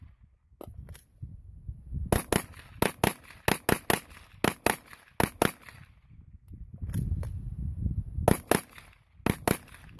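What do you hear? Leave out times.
Battle Rifle Company BR308, a short-barreled AR-10-style rifle in 7.62x51/.308 with a muzzle brake, firing rapid semi-automatic shots. The shots come in quick strings of several.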